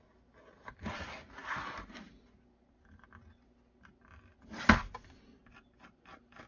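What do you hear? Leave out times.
White pencil scratching and rubbing along a black thermoformed plastic holster shell as its cut line is traced, with the plastic shell shifted and rubbed in the hands.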